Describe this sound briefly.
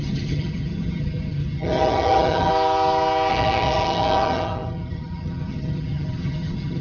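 Diesel freight locomotive air horns.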